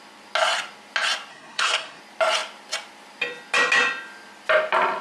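A wooden spoon scraping minced garlic off a wooden cutting board into a stainless steel pot, in a run of short scrapes about every half second. The loudest stroke, about four seconds in, rings briefly.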